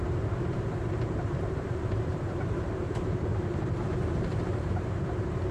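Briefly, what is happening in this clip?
Interior ride noise of a moving Amtrak passenger coach: a steady rumble with a droning hum.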